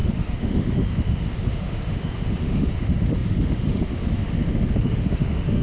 Sound effects > Natural elements and explosions
Rain sound
raining with sound
raining, weather, rain